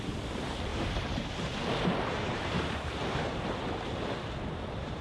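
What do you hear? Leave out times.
Sea water rushing past the hull of a Volvo Ocean 65 racing yacht under sail, with wind buffeting the microphone.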